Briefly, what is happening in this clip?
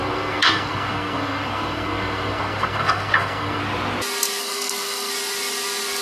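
Metal parts clicking and tapping as a threaded stud is fitted by hand into a threaded boss on the mill drill's head.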